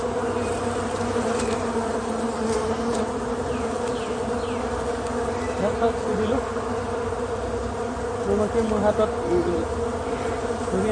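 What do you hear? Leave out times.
Many wasps buzzing at their large hanging paper nest: a steady drone.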